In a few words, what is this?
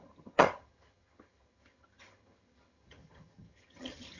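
water tap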